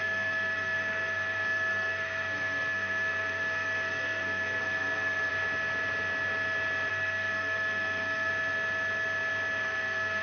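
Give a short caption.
Helicopter turbine engine whine over a steady hiss, with several fixed high pitches that hold unchanged throughout.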